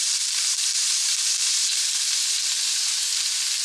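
Chopped green vegetables sautéing in a nonstick frying pan: a steady high sizzle with faint crackles.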